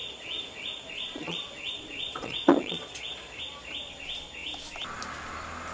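A bird repeating a short high chirp about three times a second, which stops about four and a half seconds in. There is a single sharp knock about two and a half seconds in, and near the end a soft hiss with scattered clicks.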